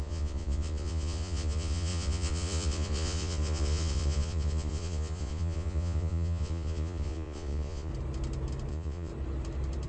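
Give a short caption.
Caterpillar diesel engine of a Denning Phoenix low-floor bus heard from inside the passenger cabin while the bus drives: a steady low engine drone over road noise, its pitch rising and falling a few times as the bus speeds up and slows.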